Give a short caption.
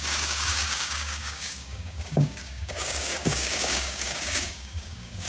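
Packing wrap rustling and crinkling in bursts as model parts are unwrapped and handled over a foam tray.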